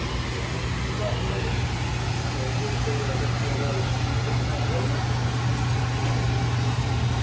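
A steady low hum, with faint voices in the background.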